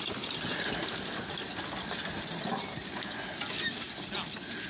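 Draft team pulling a plow: scattered, irregular clinks and knocks of harness and plow, with hoof falls.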